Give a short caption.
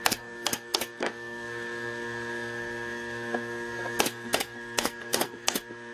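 Woodworking power tools and knocks on wood.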